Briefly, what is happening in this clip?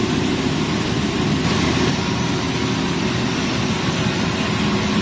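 Steady din of paper-pulp processing machinery running, a constant rushing noise with a low hum from motors.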